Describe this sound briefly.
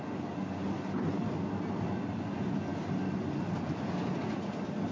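Freight train of autorack cars rolling steadily past, with a continuous rumble of wheels on rail.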